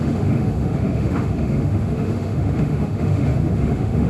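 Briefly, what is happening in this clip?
White Knight C45CW vented tumble dryer running, its drum turning with clothes tumbling inside, a steady low rumble. The drum bearing has gone, which makes the machine noisy.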